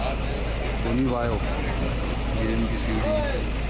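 Busy street-market ambience: scattered voices of people talking nearby over a steady low rumble of traffic.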